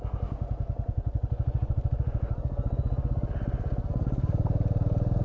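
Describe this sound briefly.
Motorcycle engine running with a steady, even beat as the bike is ridden.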